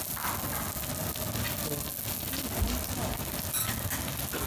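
Wagyu beef searing on a steel teppanyaki griddle, sizzling steadily at a low level, with a short clink about three and a half seconds in.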